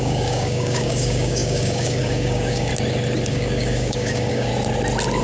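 Bush ambience: a steady low hum under scattered short, sharp chirps and clicks from small wild creatures, with a brief whistle-like note near the end.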